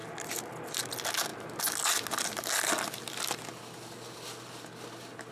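Foil trading-card pack wrappers crinkling and being torn open by hand, in a run of sharp crackly bursts that die down after about three and a half seconds, with a faint steady low hum underneath.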